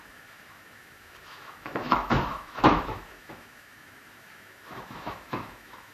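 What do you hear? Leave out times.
Thuds of bare feet and hands landing on an inflatable air track mat during gymnastics moves.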